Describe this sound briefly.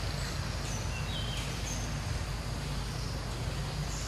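Outdoor ambience: a steady low rumble and hiss, with a few faint, short high bird chirps now and then.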